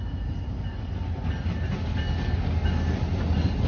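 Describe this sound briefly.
CSX local freight train rolling past.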